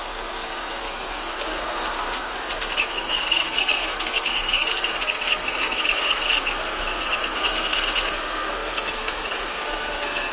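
A vehicle engine running steadily with a constant noisy rumble. A higher, shrill band of sound joins from about two and a half seconds in and lasts about five seconds.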